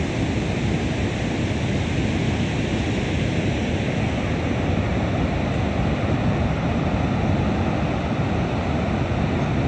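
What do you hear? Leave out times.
Steady rush of heavy ocean surf breaking along the beach, an even roar of waves with no let-up.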